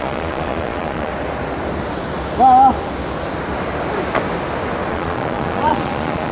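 Steady rush of river water, with one short voiced call from a person about two and a half seconds in and a sharp click about a second and a half later.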